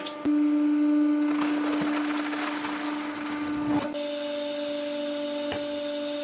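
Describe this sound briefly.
Hydraulic press running, its pump motor giving a steady hum that shifts slightly in pitch a few times, as the ram crushes objects. A few sharp cracks and snaps are heard as things give way under the press.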